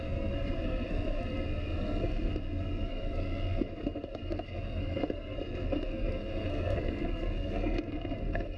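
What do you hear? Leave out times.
Quad ATV engine running at a steady cruising pace while riding, a constant low rumble with a steady engine drone and no big revs.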